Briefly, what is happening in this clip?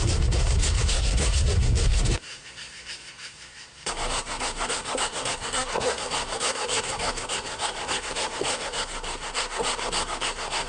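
Hand saw cutting back and forth through the trunk of a dead standing tree in quick, even strokes.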